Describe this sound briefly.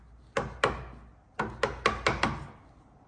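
Repeated sharp knocks on timber in quick clusters of two to five, about fourteen in all: the tail of a hand-cut through dovetail joint being tapped into its socket.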